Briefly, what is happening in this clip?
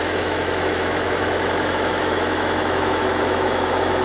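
A few knocks as steel rails are set in place.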